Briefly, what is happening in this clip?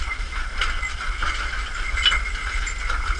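Footsteps scuffing and clicking on a rocky trail, irregular and scattered, over a steady low rumble.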